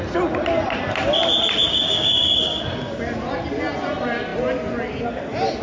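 A single high, steady signal tone lasting just over a second, starting about a second in, over gym crowd chatter, with a few sharp clicks just before it.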